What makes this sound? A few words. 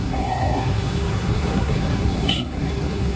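level crossing alarm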